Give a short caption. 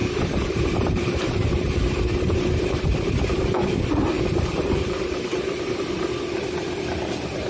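1960 Kelvinator W70M top-loading washer in spin, motor and basket running with a steady hum over a low rumble. The load has been rebalanced and now spins smoothly.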